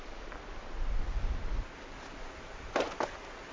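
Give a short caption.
Steady rush of wind and a running creek, with wind buffeting the microphone.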